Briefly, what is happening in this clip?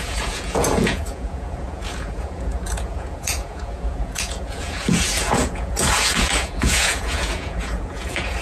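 Scissors snipping into the corners of a bag's fabric seam allowance: a scattered series of quiet short snips.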